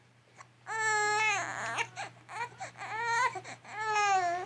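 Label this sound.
baby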